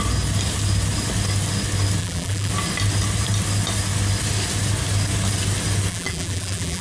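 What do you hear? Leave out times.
Sliced onions sizzling steadily in hot coconut oil in a nonstick pot.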